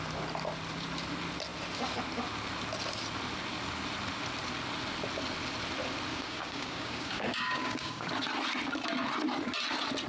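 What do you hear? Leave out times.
Cooking over an open wood fire: scattered clicks, crackles and knocks of burning sticks and handled wood and utensils around a large pot.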